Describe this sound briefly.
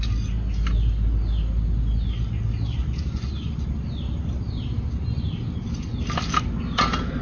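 Outdoor ambience of a steady high insect drone and many small bird chirps, with a few sharp taps from the bamboo rod being handled.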